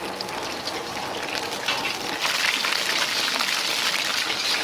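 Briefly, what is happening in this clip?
Wok station in a restaurant kitchen.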